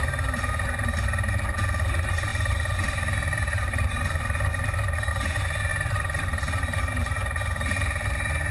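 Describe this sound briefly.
Side-by-side UTV engine idling, heard from inside the cab: a steady low rumble with a constant whine above it, unchanging throughout.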